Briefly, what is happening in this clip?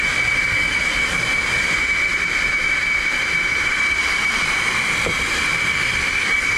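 Car-wash vacuum running steadily with its hose at a truck's cloth seat: a constant high-pitched whine over a rushing suction hiss.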